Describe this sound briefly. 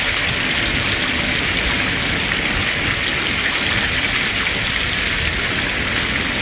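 Steady faint outdoor hiss with an uneven low rumble underneath.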